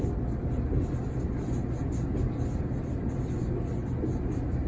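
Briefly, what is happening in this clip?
Dry-erase marker writing on a whiteboard: a run of short, irregular scratchy strokes over a low steady room hum.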